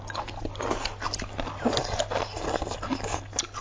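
Close-up eating sounds: chewing and biting with irregular clicks and scrapes of chopsticks on bowls, over a steady low hum.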